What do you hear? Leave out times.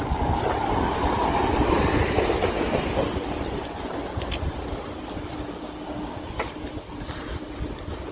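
Street noise heard while walking.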